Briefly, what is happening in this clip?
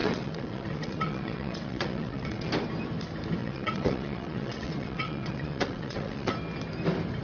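Soap-bar flow-wrapping machine running: a steady mechanical hum with repeated short clacks as its chain conveyor pushes green detergent bars into the wrapper film.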